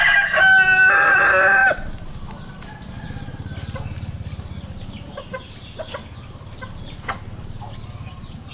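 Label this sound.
rooster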